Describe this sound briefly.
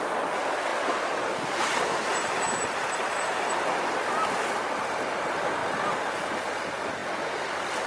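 Small waves breaking and washing up a sandy beach.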